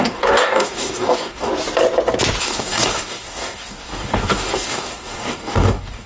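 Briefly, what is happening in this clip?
Infiniti Q50 rear seat backrest being jiggled off its hooks and lifted out: irregular knocks, clunks and rustling of the seat frame and upholstery.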